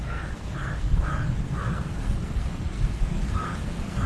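A crow cawing: four calls about half a second apart, then two more later on. A short low thump comes just before the end.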